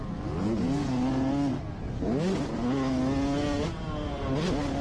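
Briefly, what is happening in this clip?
Yamaha YZ125 two-stroke single-cylinder motocross engine revving hard, its pitch climbing and dropping over and over as the throttle is opened and shut through the corners and jumps. It is heard close up from the rider's helmet.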